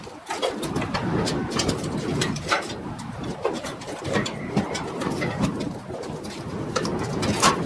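Short metal knocks and clanks as an engine and transmission hanging from a shop engine hoist are guided into a van's engine bay, with a sharp knock at the start and another near the end, over a continuous low background sound.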